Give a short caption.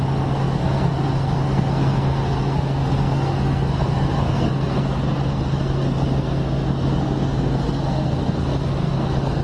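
Helicopter engine and rotor noise heard inside the cabin in flight: a loud, steady drone with a strong low hum.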